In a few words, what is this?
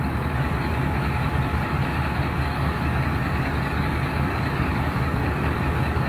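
locomotive engine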